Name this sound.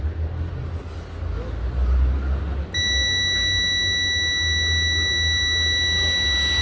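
multimeter beep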